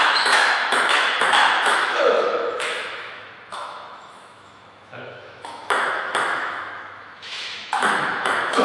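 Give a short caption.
Table tennis ball rallying: quick, sharp ticks as the celluloid-type ball strikes the paddles and bounces on the table.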